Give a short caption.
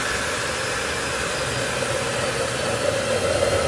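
Homemade turbojet built from a car turbocharger, running with a steady rushing noise and a held whine.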